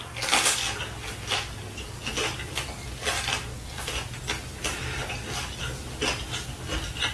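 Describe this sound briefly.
Close-miked chewing of a mouthful of fried shrimp egg roll: irregular crunches and wet mouth clicks, over a steady low hum.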